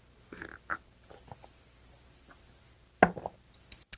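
A soju shot being swallowed with small gulping mouth sounds, then the glass shot glass set down hard on the table with one sharp clunk a little after three seconds in.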